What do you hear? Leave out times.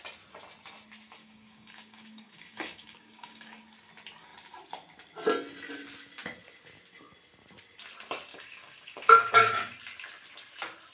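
Cookware clinking and scraping: a steel lid and a spatula knocking against a flat iron griddle on a gas stove.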